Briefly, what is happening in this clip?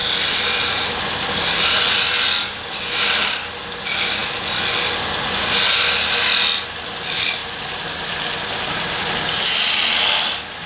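Wood lathe running while a turning tool cuts a spinning wooden spindle: repeated rasping passes of the tool shaving the wood over the lathe's steady running drone.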